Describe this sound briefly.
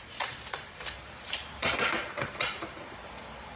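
Oracle card deck being shuffled and handled: scattered soft taps and flicks of the cards.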